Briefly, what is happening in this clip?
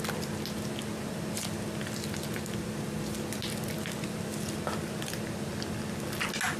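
Soft slime being stretched, squeezed and kneaded by hand, giving scattered small sticky pops and clicks as air pockets burst.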